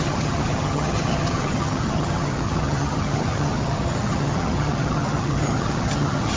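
A shiba inu puppy's paws padding and scuffing through dry grass and fallen leaves: faint scattered rustles, a few more near the end, over a steady low outdoor rumble.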